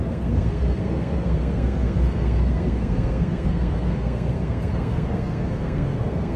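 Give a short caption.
CTA 5000-series 'L' train standing at the platform with its doors open, giving a steady low rumble and hum with a faint high whine over it.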